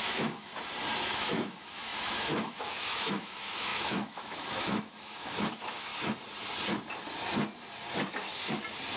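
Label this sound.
steam locomotive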